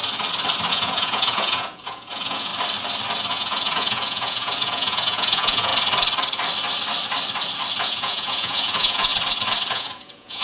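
Hollowing tool cutting the inside of a big leaf maple cone spinning on a large wood lathe: a steady, loud cutting noise of steel shearing wood. The noise breaks off briefly about two seconds in, then picks up again.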